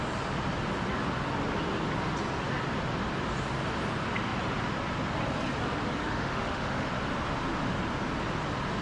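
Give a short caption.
Steady vehicle and traffic noise: an even rumble with no single event standing out.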